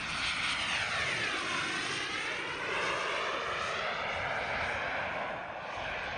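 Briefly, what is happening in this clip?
JetsMunt VT80 model gas turbine on a radio-controlled scale jet during a flyby.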